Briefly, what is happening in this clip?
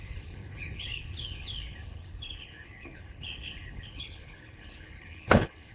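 Small birds chirping repeatedly in short calls and quick sweeping notes over a low background rumble.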